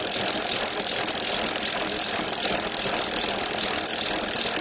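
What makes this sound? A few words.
bicycle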